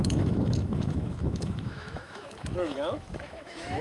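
Footsteps of several people walking on a gravel road, with faint distant voices about three seconds in.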